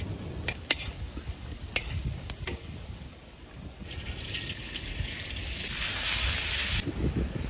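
A metal spoon clinks and scrapes on a round iron pan as chicken and green pepper strips are stirred. Then comes a hissing sizzle of food frying on the pan over the wood fire, which grows and stops suddenly about six and a half seconds in.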